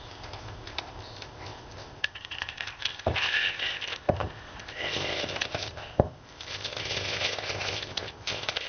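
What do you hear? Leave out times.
Roasted cacao beans poured from a terracotta bowl onto a ceramic plate, clicking and rattling against the plate and each other.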